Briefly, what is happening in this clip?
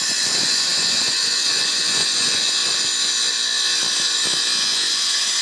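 Small wet tile saw's diamond blade grinding through a glass bottle: a loud, steady, high-pitched grinding hiss over the motor's whine.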